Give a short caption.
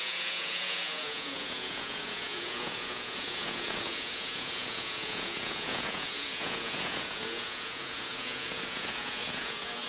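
DeWalt angle grinder with a thin cut-off wheel cutting through 18-gauge sheet steel, running loud and continuously, its pitch wavering up and down as the wheel works through the cut.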